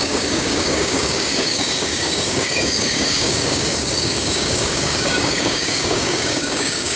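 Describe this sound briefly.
CSX freight train of open hopper cars rolling past close by: steady wheel-on-rail noise with a high, thin wheel squeal running through it.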